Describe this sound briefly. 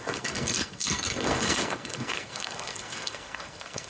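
Rustling and crinkling of things being handled and moved about, in short irregular bursts.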